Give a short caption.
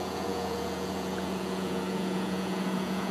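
Upright carpet shampooer running steadily: an even motor hum under a steady hiss.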